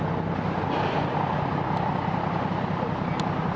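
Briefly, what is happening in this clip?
Steady low rumble of distant motor noise, unchanging throughout, with a few faint clicks.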